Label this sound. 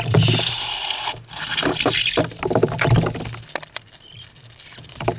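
ice auger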